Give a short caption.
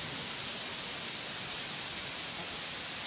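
Steady high-pitched insect drone over a soft, even hiss.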